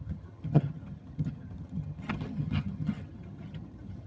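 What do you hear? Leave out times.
Purses and bags being handled and shifted on a closet shelf: scattered knocks and rustling as items are moved about.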